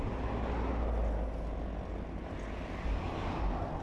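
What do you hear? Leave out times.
Cars passing one after another on the road alongside, each swelling and fading away, over a low steady rumble.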